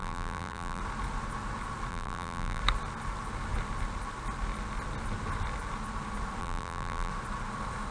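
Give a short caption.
Car driving steadily at about 55 km/h, with continuous road and engine noise heard from inside the cabin.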